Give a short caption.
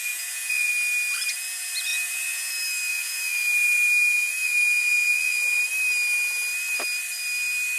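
Electric power saw running with a steady high whine as it cuts a plywood board along a traced outline.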